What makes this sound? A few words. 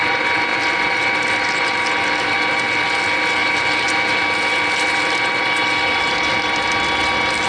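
lathe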